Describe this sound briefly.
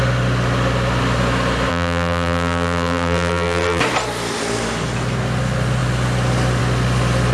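Sumitomo S160 tracked excavator's diesel engine running while the hydraulic boom and bucket are worked, its note changing several times as the load comes on and off. A few short sharp knocks come from the moving arm.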